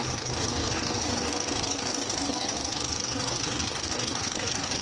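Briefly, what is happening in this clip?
ČSD class 749 'Bardotka' diesel locomotive's engine working hard as it pulls a passenger train away, growing louder as it approaches, with a deep throb and a high turbocharger whine that climbs in pitch.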